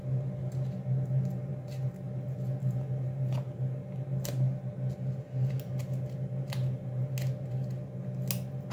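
Small scissors snipping through a plastic sachet: a string of irregular, separate snips, with a short rustle about eight and a half seconds in. A steady low hum runs underneath.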